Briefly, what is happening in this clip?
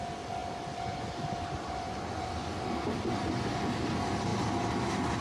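Level-crossing warning bell ringing in a steady regular beat.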